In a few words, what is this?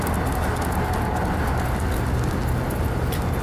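ambient noise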